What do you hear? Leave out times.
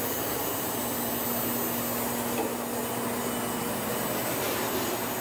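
Thermwood CNC router running under power: a loud, steady machine noise with a hum that breaks off and returns several times, and a few light knocks.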